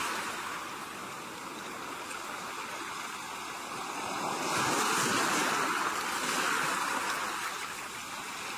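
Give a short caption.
Gentle ocean waves breaking and washing up the shore.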